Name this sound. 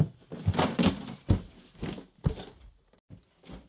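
knocking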